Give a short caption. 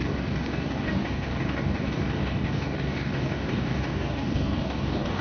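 An engine idling steadily, a low hum with a fast even rattle.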